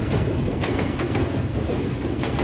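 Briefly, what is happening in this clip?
Loaded ethanol tank cars of a freight train rolling steadily across a river bridge: a continuous heavy rumble of steel wheels on rail with frequent clicking.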